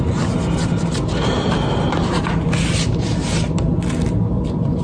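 Cardboard packaging and glossy photo cards being handled and slid apart: scattered rustling and scraping, with a sharp tap about two and a half seconds in.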